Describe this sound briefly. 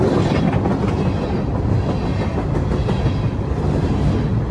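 Union Pacific freight train.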